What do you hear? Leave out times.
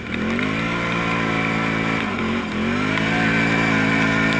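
Can-Am Renegade 500's single-cylinder engine with an aftermarket HMF exhaust, revving up under acceleration and holding steady at speed.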